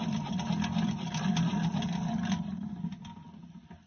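Hand-cranked honey extractor spinning, its crank gears and frame basket whirring with rapid clicking. It slows and fades to quiet about three seconds in.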